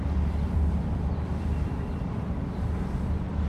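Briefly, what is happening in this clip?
Steady low drone of a Nile cruise ship's engine while the ship is under way.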